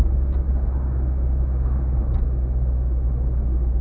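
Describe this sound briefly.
Car engine and road rumble heard from inside the cabin while driving, a steady low drone whose pitch steps up and down a few times as the car changes speed.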